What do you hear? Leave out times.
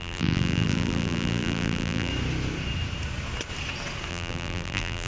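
Motor scooter and motorcycle engines on a wet street.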